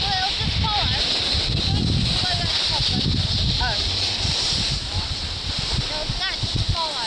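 Skis sliding over packed snow with a steady hiss, while wind buffets the microphone in uneven low rumbles.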